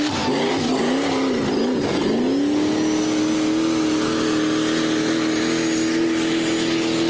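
Rock bouncer buggy's engine revving hard in quick up-and-down bursts, then held at a steady high pitch for several seconds, dipping briefly near the end.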